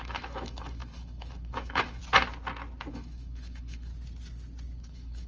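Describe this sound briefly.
Deck of playing cards being handled: a quick run of light flicks and clicks.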